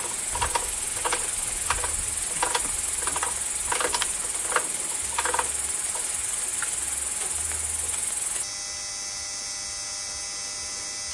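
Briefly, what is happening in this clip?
Scattered light clicks and clinks of metal parts and hand tools being handled on top of a small engine, over a steady hiss.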